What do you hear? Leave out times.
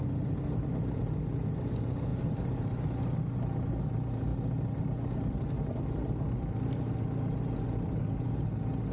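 A vehicle engine running steadily, a continuous low drone that holds the same note throughout.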